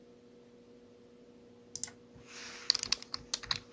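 Computer keyboard keystrokes editing a text field: a single tap about two seconds in, then a quick run of several keystrokes near the end, over a faint steady hum.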